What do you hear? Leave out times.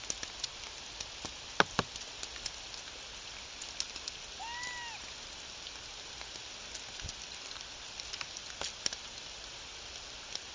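Steady rain hissing.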